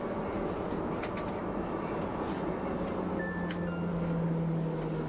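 Milan M5 driverless metro train running through a tunnel, heard from inside the car: a steady rumble of wheels and running gear with a few sharp clicks. From about halfway a low motor whine comes in and falls slowly in pitch as the train slows for the next station.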